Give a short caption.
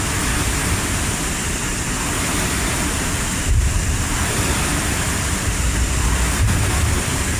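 Air rowing machine's fan flywheel whooshing under steady rowing, swelling and easing with each stroke in a regular rhythm.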